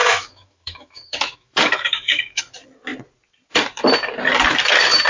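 Clicks, knocks and clattering as grow-light fixtures are unhooked and lifted off a metal wire shelving unit, with some light metallic jingling. Scattered single knocks come first, and the handling grows busier about four seconds in.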